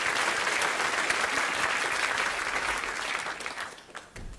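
Audience applauding, the clapping dying away about three and a half to four seconds in.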